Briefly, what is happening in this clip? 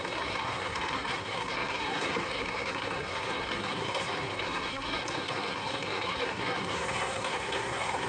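Metal-turning lathe running steadily with a continuous hum, its tool cutting the spinning metal blank.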